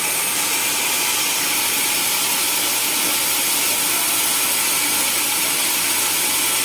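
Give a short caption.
Band sawmill running steadily, its band blade turning free between cuts with a constant hum and a high whine, no wood being cut.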